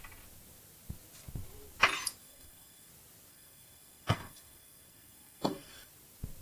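Workbench handling noises: about half a dozen short, light knocks and clicks at irregular intervals, a couple of them slightly longer scraping or rustling sounds.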